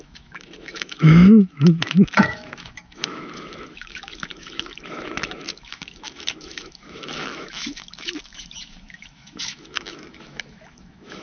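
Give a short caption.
Lake water dripping and trickling from a clump of weed hauled up on a magnet, falling back into the lake, with the wet weed and fishing line being handled.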